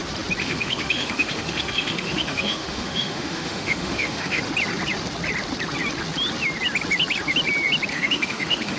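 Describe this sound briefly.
Birds calling in quick runs of short, rapid calls, in repeated bouts, over the continuous rush of a waterfall.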